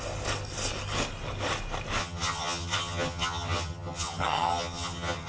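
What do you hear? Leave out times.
A woman biting and chewing a bun-shaped block of ice, close to the microphone: irregular sharp cracks and crunches as it breaks between her teeth, with a faint steady low hum underneath.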